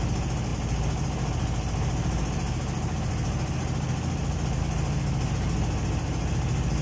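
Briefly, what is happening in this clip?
A boat's engine running steadily under way on a wide river, with a steady hiss over it.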